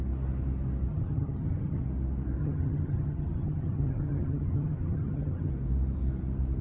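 Subway train rumbling steadily through the tunnel as it approaches the station, with a steady low hum and no sudden sounds.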